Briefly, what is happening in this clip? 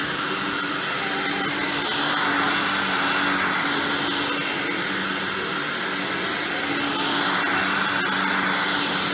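Hoover WindTunnel Anniversary Edition self-propelled upright vacuum running on carpet: a steady motor hum under a broad rush of suction.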